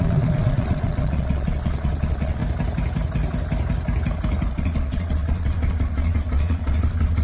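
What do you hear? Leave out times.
Newly built 1955 Harley-Davidson Panhead V-twin, with ported heads and an Andrews camshaft, idling on open pipes during its first heat cycles.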